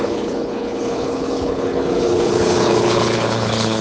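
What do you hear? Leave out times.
The engine and propeller of a large-scale radio-controlled Stearman-style biplane.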